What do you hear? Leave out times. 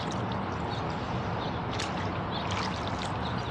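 Light, irregular water drips and small splashes around a rowing boat, over a steady low drone of road traffic from a nearby highway bridge.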